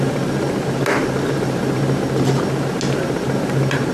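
Small plastic-and-metal clicks: one sharp click about a second in, then two fainter ticks near the end, as small ball bearings are pressed into the pockets of a 3D-printed plastic gear.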